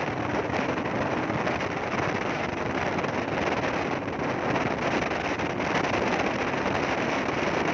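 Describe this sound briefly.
Wind rushing over the microphone of a moving motorcycle, with its engine running underneath.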